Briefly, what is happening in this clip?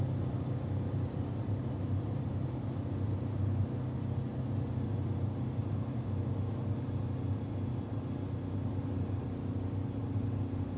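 Interior of a 1980 Ford Fiesta with the 1300cc engine cruising at constant motorway speed: a steady low engine drone mixed with road and wind noise in the cabin.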